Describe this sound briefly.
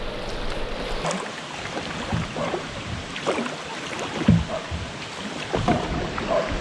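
A wooden canoe paddle working in the water: short splashes and drips from the blade over a steady wash of moving water.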